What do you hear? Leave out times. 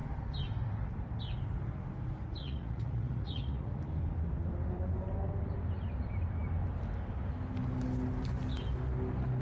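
A small bird chirping.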